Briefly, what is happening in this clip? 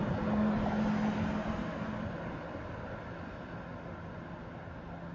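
SEPTA Kawasaki LRV streetcar running away down the street: its running noise and a low steady hum fade steadily as it recedes, over street traffic noise.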